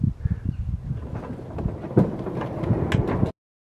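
Irregular low rumble of wind on the microphone with scattered light clicks and knocks. The sound cuts off abruptly to silence about three and a half seconds in.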